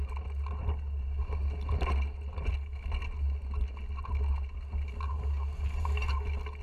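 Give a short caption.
Mountain bike riding down a rocky, leaf-covered trail, heard from a handlebar-mounted GoPro Hero 4: a steady low rumble of vibration through the bars and mount, with constant rattling and clicking as the tyres run over stones.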